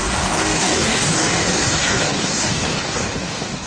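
A train passing close by: loud rail and wheel noise that swells to a peak about a second in, then slowly fades away.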